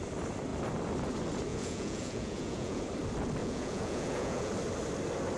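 Cape Town Metrorail suburban train running along the coast, heard loud through an open carriage window: a steady rumble of wheels on the rails with faint clicking and a steady tone under the rumble.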